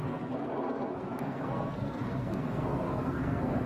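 North American F-86 Sabre jet in flight, its turbojet engine a steady rush of noise, deepest and strongest in the low range.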